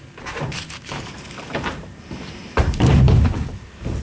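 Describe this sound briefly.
A person dropping onto a stage floor: some shuffling and light knocks.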